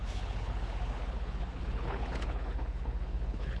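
Diesel engine of a semi truck idling steadily, a low even rumble.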